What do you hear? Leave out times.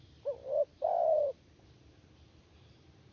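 Spotted dove cooing.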